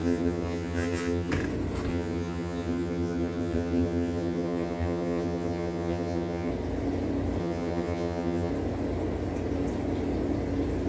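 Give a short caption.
Aquarium water bubbling from a rising stream of air bubbles, over a steady hum from the tank's equipment, with a few faint ticks.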